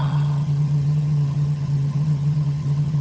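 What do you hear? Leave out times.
A steady low hum, one unchanging tone.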